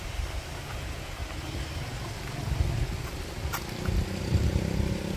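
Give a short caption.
Wind rumbling on the microphone during an outdoor walk.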